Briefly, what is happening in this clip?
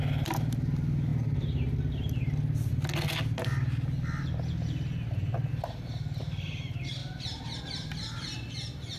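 A plastic-bagged toy cricket set being handled.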